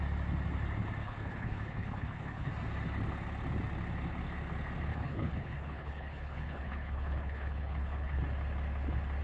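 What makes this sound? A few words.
diesel engine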